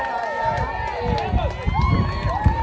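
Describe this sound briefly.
Many high-pitched young voices calling and shouting over one another.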